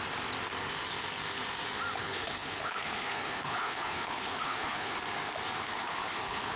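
Dog gnawing a dental bone: scattered faint clicks of teeth on the chew over a steady outdoor hiss. A run of about six soft, evenly spaced chirps comes in the middle.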